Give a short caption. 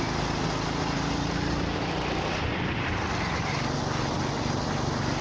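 Racing kart engine running hard, its pitch rising and falling repeatedly as the kart accelerates and slows through the lap, under a constant noisy rush.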